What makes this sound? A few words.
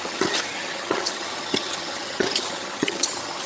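footsteps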